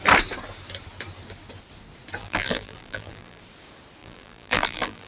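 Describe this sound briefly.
Paper rustling as a printed instruction sheet is handled and flipped, in short bursts.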